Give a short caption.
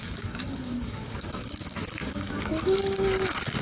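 A phone box and its packaging handled while being opened: scattered clicks and crackles.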